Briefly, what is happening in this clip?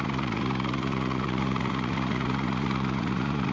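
Rescue helicopter hovering low overhead, its rotor and turbine making a loud, steady drone that does not change.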